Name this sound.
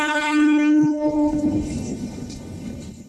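train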